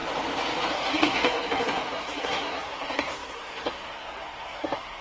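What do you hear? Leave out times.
Twelve-car DR2800 diesel multiple unit passing close by on the adjacent track, its engines and wheels on the rails loud.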